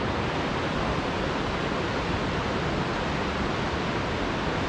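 Steady rushing of the Baspa, a fast Himalayan mountain river running as white water, an even, unbroken roar of water.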